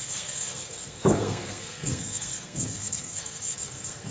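Marker pen writing on a whiteboard: a few faint separate strokes and rubs, the strongest about a second in, over a steady faint hiss.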